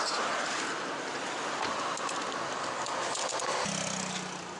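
A small hatchback car driving past on the road, its tyre and engine noise fading, with a few sharp clicks. Near the end the sound changes abruptly to a low steady hum.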